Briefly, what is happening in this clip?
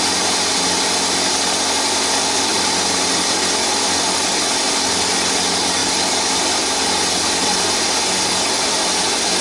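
Toyota Corolla engine idling steadily while still cold, heard close from the engine bay.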